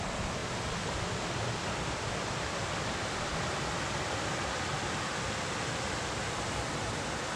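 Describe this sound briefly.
Creek water rushing over a small rocky cascade: a steady, even rush of water.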